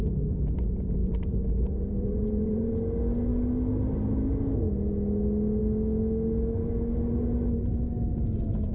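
Audi TT RS's turbocharged five-cylinder engine under way, heard from inside the cabin with a heavy low rumble. Its pitch dips, then climbs steadily, drops suddenly about four seconds in, and runs on nearly level.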